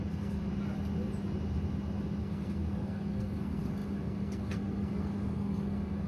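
Steady cabin noise inside a jet airliner moving on the ground before take-off: a constant low rumble with one unchanging hum over it.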